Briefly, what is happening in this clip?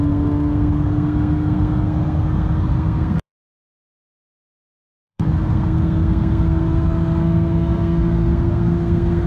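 BMW 330i's N52B30 straight-six, with a BMW Performance rear silencer, accelerating hard from inside the cabin, its note climbing steadily with the revs.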